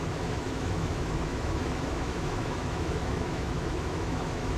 Nolenai, Lithuania, big pipe
water stream going to the large pipe
Utenos apskritis, Lietuva, 21 March 2020, 17:00